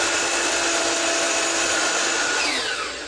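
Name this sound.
miter saw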